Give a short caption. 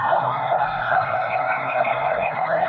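Several police sirens sounding at once from a passing convoy.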